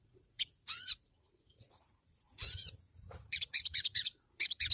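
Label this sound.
sunbird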